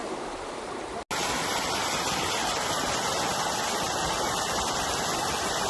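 Steady rush of flowing water from a stream or waterfall. It cuts out abruptly about a second in and comes back louder.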